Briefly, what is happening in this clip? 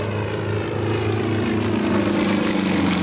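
Yak-52's nine-cylinder M-14P radial engine and propeller in an aerobatic display.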